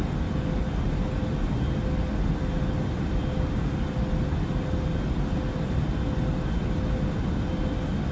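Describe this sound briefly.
Steady airliner cabin noise: an even, deep rush of engine and airflow sound, with a constant mid-pitched hum running through it.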